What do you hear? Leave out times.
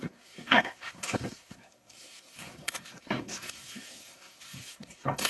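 Kitchen tidying.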